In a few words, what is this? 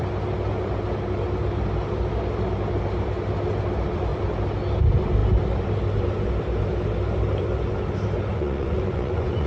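background hum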